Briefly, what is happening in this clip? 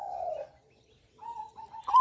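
Bangkok-type zebra dove (perkutut) singing: about ten phrases of quick, stuttering coos, each starting on a higher note and stepping down in pitch, with short pauses between phrases.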